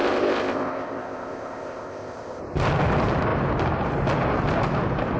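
Pyrotechnic fireworks going off from a hotel tower's roof in the show before its implosion. A sudden loud volley at the start fades over about two seconds, and a second volley about two and a half seconds in brings a run of sharp cracks over a low rumble that slowly dies away.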